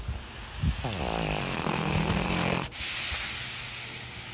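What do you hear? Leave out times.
Flat-faced Pekingese sighing.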